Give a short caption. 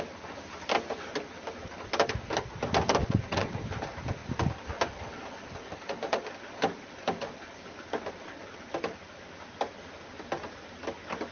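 Heavy rain hissing steadily.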